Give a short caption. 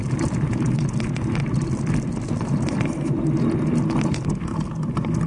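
Knobby mountain bike tyre rolling over a dirt trail, a steady rumbling with scattered rattles and knocks from the bike over bumps, picked up by a camera mounted by the front wheel.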